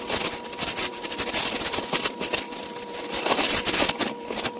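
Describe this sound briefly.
Paper towel wiping the metal frame of a 3D-printer resin vat, cleaning it with isopropyl alcohol: an irregular scratchy rubbing that comes and goes in strokes.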